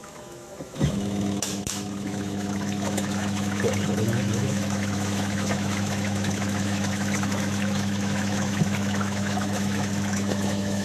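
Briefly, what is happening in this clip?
Aqua twin-tub washing machine's wash motor humming steadily as the pulsator swirls and sloshes the water in the tub.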